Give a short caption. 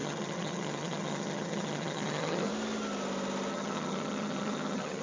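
Detroit Diesel 16V92 two-stroke turbocharged V16 diesel running at idle.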